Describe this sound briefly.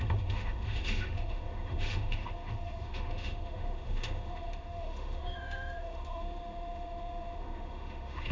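Mini excavator heard from inside its cab: the engine's steady low drone with the whine of the hydraulics working the boom and grab, and scattered knocks and rattles throughout.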